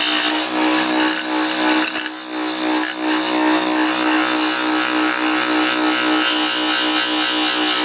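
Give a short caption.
Scroll saw running steadily, its fine reciprocating blade cutting thick Baltic birch plywood.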